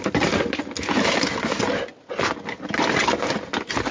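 Cardboard box and plastic packaging rustling and scraping as a camp shower's hose and cord are handled and packed back into the box, in two stretches with a short pause about two seconds in.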